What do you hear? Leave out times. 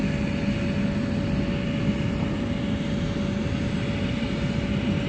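Aircraft running on an airport apron: a steady, unbroken drone with a constant hum.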